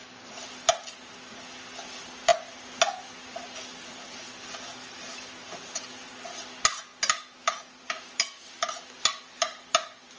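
Ground Italian sausage sizzling in a stainless steel pan while a metal slotted spoon stirs and breaks it up, clinking and scraping against the pan. The clinks come sparsely at first, then quickly, about two or three a second, from about six and a half seconds in.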